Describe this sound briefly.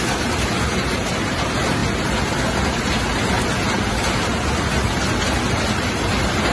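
Eggs and sliced smoked sausage sizzling steadily in a hot frying pan as they are stirred with a spatula.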